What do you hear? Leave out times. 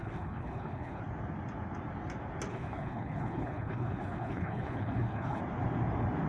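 Alstom Citadis light-rail tram approaching along street tracks, its running rumble and low motor hum growing steadily louder as it nears.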